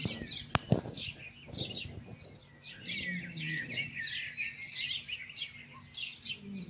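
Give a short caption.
Many small birds chirping and twittering in a dense, continuous chorus.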